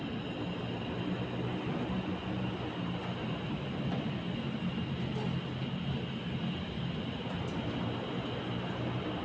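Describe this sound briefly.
A steady mechanical drone with a hiss over it, and a few sharp knocks as metal-edged road cases are loaded into the back of a van.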